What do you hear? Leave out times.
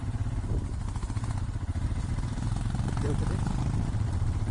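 Motorcycle engine running steadily as a low, continuous drone while riding along a mountain road.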